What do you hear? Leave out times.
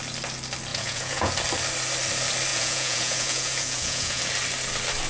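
Whole taki fish (spotted snakehead) frying in hot oil in a wok, a steady sizzle, while a spatula stirs and lifts the fried fish.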